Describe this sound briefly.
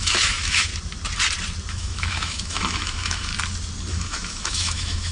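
Food starting to fry in a pan on a gas camping stove, crackling and spitting irregularly, mixed with crinkling of a plastic food packet, over a steady low hum.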